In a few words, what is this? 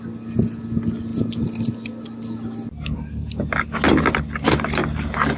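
metal parts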